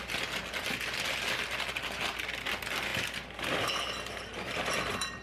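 A plastic-foil bag of Hot Cheetos crinkling and rustling as it is opened and handled, a dense run of sharp crackles.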